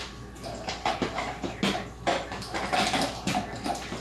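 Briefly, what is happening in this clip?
Wrapping paper and gift boxes rustling and crinkling in short, irregular crackles, with light knocks on a tile floor.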